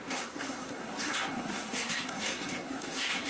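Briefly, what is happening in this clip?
Benchtop drill press running with a steady hum while drilling a clamped workpiece.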